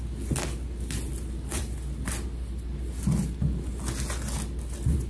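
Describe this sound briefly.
Feathers being dry-plucked by hand from a mallard, pinched and pulled near the top of the wing.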